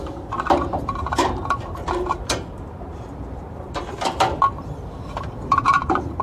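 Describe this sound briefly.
PVC conduit fittings and an outlet box clicking and knocking as they are handled and test-fitted together by hand: a string of irregular light clicks.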